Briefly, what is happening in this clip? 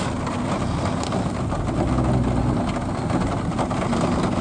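Steady low rumble of a car idling, heard inside the cabin, with a few faint clicks from a paperboard snack box being handled.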